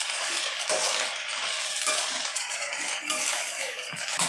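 Drumstick (moringa) leaves and onions being stirred in hot oil in a metal kadai: a steady sizzle with scattered scrapes and clicks of the spatula against the pan.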